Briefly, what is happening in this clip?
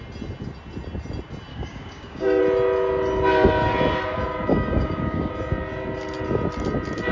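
Multi-note train horn sounding.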